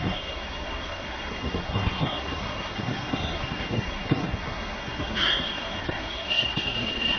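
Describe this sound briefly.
Steady background rumble of vehicle traffic, with long high-pitched squealing tones that come and go over it.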